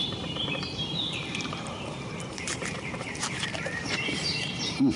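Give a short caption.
Small birds chirping and singing in the background.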